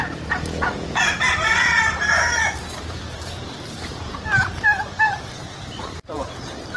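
Rooster crowing once, a crow about a second and a half long, followed a few seconds later by several short clucking calls.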